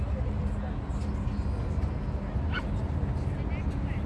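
Open-air beach ambience: a steady low rumble with faint, indistinct voices, and one short high-pitched cry about three seconds in.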